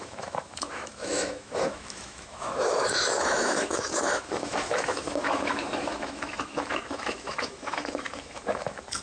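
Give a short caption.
Close-up wet chewing and lip-smacking of budae-jjigae sausage and ramen noodles.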